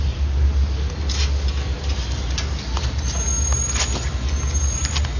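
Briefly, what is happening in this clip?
Leaves crackling and snapping in scattered sharp clicks as a green iguana tears at and bites the foliage, over a steady low rumble. Two short high whistles.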